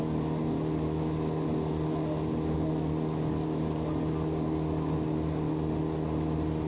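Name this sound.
boat motor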